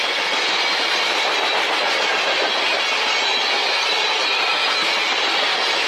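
Crude oil tank cars rolling past at speed: a steady, unbroken noise of steel wheels running on the rails.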